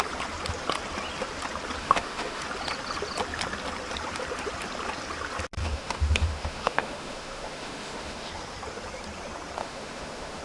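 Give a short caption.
Shallow rocky stream running, with scattered small clicks and knocks.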